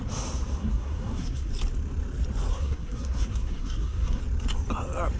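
Knife cutting and scraping around a wild boar's jaw, with scattered rustling and handling noises over a steady low rumble. A brief muffled voice sound comes near the end.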